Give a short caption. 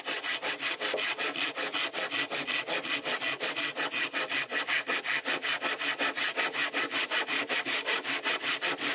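Hand saw cutting through wood in fast, even back-and-forth strokes.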